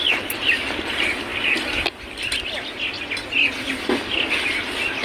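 Small birds chirping outdoors: a busy, continuous run of short, quick, high chirps.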